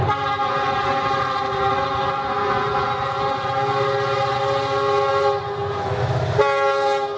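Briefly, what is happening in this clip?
Diesel locomotive air horn on a GE Dash 9-40CW sounding a multi-note chord in long and short blasts.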